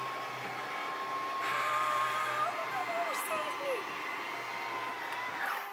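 RV slide-out motor running as the slide room retracts: a steady whine over a low hum that cuts off near the end when the slide stops.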